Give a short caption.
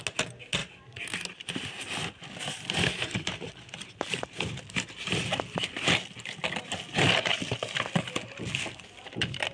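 Cardboard toy box and plastic wrapping being handled and opened by hand: irregular crinkling, rustling and tearing with many small clicks and knocks.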